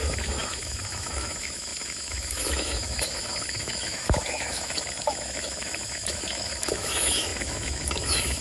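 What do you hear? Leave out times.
Insects, crickets or similar, chirring steadily and high in the background.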